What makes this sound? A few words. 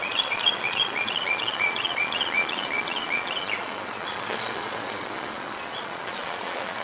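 bird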